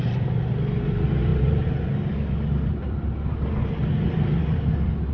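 Car running along a road, heard from inside the cabin: a steady low engine hum under even tyre and road noise.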